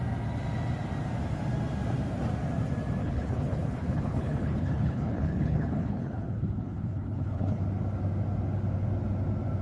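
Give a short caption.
Case 2555 cotton picker running steadily.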